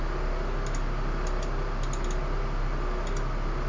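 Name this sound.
computer clicks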